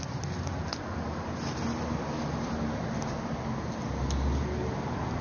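Steady low rumble of outdoor vehicle or traffic noise, with a few faint light clicks.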